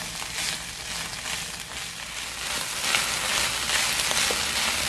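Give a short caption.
Ground beef and diced onion sizzling as they fry in a nonstick pan and are stirred with a spatula.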